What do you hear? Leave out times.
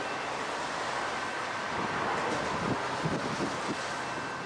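Railroad grade-crossing warning bell sounding as a steady high ringing tone while the crossing activates and the gates lower for an approaching train.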